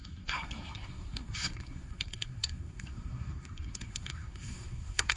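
A hooked fish splashing at the pond surface as it is jerked out on a bamboo pole, then a run of irregular slaps and rustles as it thrashes on the line, with a cluster of sharp slaps near the end. A steady low rumble runs underneath.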